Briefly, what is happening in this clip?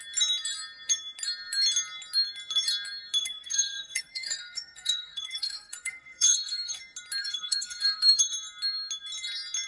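Wind chimes ringing continuously, many high-pitched chime tones struck irregularly and overlapping.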